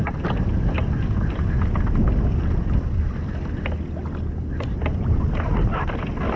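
A motorboat's engine running as it passes close to the kayak, with wind buffeting the microphone and small splashes of water.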